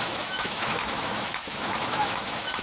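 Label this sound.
hammer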